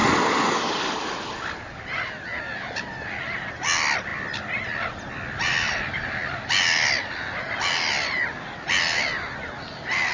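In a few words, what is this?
birds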